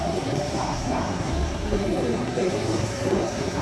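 1/12-scale electric RC pan cars with 13.5-turn brushless motors running laps, their high motor whine rising and falling as they accelerate and brake, under indistinct voices.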